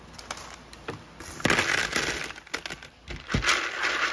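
Small aquarium pebbles poured into a round glass fish bowl, rattling and clinking against the glass and each other. They come in two pours, the first about one and a half seconds in and the second from about three and a half seconds, after a few scattered clicks.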